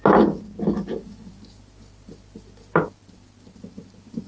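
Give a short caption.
Steel parts of a DP-27 machine gun handled with gloved hands on a wooden workbench.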